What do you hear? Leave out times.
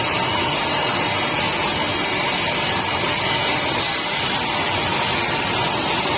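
Automatic glass edge polishing machine running: a loud, steady mechanical din with a constant whine through it.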